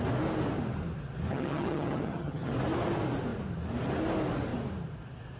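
Lexus LX 450d's twin-turbo V8 diesel revved four times in a row, its pitch rising and falling back over about a second each time. The engine has its EGR valve and diesel particulate filter deleted and a remapped ECU.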